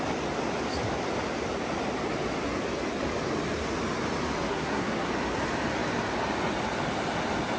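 Shallow river running over rocks and riffles: a steady, even rush of water.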